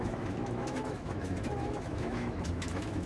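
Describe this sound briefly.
Mitsubishi Lancer Evolution rally car's turbocharged four-cylinder engine running hard at speed on gravel, heard inside the cabin, with stones clicking and rattling against the underbody.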